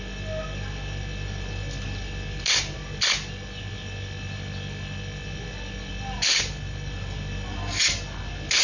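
Short hissing spurts from an open refrigerant line at a fridge compressor as the flushing pushes gas and thick oil out: four brief spurts, then a longer, louder one near the end. A steady low hum sits underneath.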